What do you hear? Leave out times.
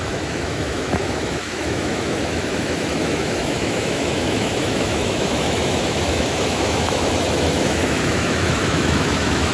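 Mountain stream rushing over rocks in small cascades: a steady rush of water that grows slightly louder.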